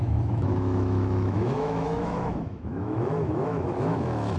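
Top Sportsman drag car's engine running steady and low, then revved: the pitch climbs, drops near the middle and climbs again, wavering, as the car rolls forward on the strip.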